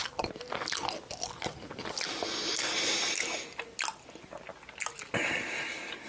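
Chewing and wet mouth sounds close to the microphone: a string of sharp lip smacks and tongue clicks with softer breathy noise between them, thinning out near the end.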